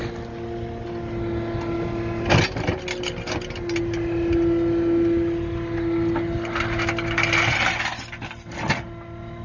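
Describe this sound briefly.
Caterpillar 242D skid steer's diesel engine running steadily under hydraulic work, its pitch drifting a little as the boom moves a steel snow plow hung from a chain.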